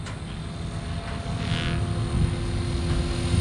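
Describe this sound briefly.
Blade Fusion 480 electric RC helicopter, stretched to 550 size, flying with a steady whine from its rotor and motor.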